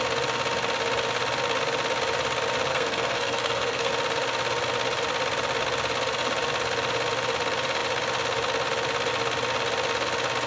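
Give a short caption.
Film projector running steadily: an even mechanical whir with a constant hum tone, and no other sound.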